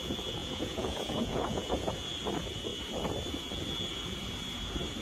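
Wind buffeting the microphone on a moving boat, over a steady engine rumble with a thin, high-pitched whine running through it.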